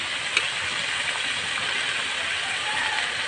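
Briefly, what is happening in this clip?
Cauliflower florets sizzling as they fry in curry paste in a wok, with a wooden spatula stirring and scraping them against the pan in regular strokes. A few sharp knocks stand out.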